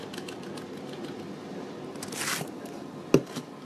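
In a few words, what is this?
coffee grinder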